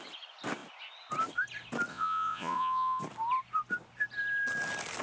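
Someone whistling a jaunty tune of short held notes, over evenly paced footsteps about every half-second. Near the end a hissing rustle comes in.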